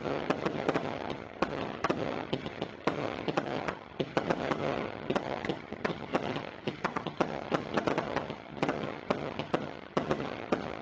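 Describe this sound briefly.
Consumer firework cakes (multi-shot tube batteries) firing in rapid succession: a dense stream of shots and crackling bursts.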